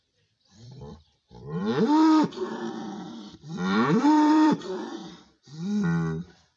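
A bull bellowing four times: a short low call, then two long loud bellows whose pitch climbs, holds and falls away, then a shorter call near the end.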